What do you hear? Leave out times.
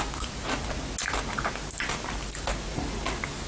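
Close-miked biting and chewing of a frozen fruit ice pop.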